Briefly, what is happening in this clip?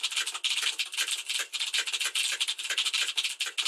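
Fast, continuous typing, around 130 words per minute, on a mechanical keyboard with clicky Cherry MX Blue switches: a dense run of key clicks.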